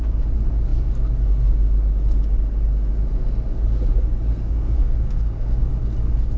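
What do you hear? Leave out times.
A 4x4's engine running at low speed as the vehicle crawls along a rough trail. Scattered faint clicks and knocks sit over the steady low engine sound.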